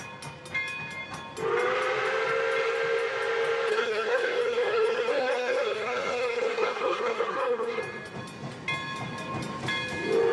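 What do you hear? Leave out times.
Steam chime whistle of Pere Marquette 1225, a Berkshire steam locomotive, blowing a long blast, a short toot.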